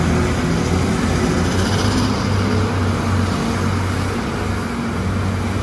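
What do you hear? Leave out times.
Terex RH170 mining front shovel running under load as it digs into the rock face, its engines giving a steady low drone.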